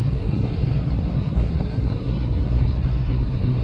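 Steady low rumble of engine and road noise heard inside the cabin of a car cruising at about 50 km/h.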